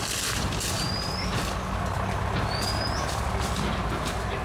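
A bird gives two short rising whistled chirps over rustling footsteps through leaf litter and undergrowth, with a steady low rumble underneath.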